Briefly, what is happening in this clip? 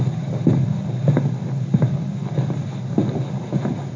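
Dark ambient passage from a black metal demo.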